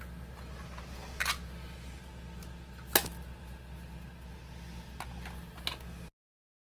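Plastic clicks and knocks from a toy recycling truck being handled, with two sharp clicks about a second and a half and three seconds in and lighter ones later, over a steady low hum. The sound cuts out entirely about six seconds in.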